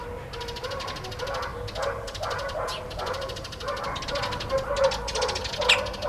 Επαρ.Οδ. Φιλώτας - Άρνισσα, Αντίγονος 530 70, Ελλάδα - Birds
Record by: Alexandros Hadjitimotheou